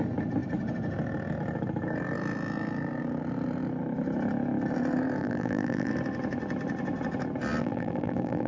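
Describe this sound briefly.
Yamaha RX two-stroke single-cylinder motorcycle engine running under way, heard from the rider's seat.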